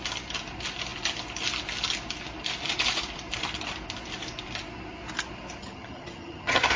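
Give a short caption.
Plastic and foil seasoning packets crinkling and rustling in the hand as they are shaken out over a pot, with scattered small clicks.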